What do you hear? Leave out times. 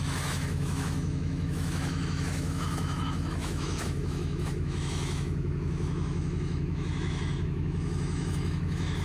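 Steady low hum of an idling engine, with scattered short scuffs and clicks of footsteps as the camera is walked along.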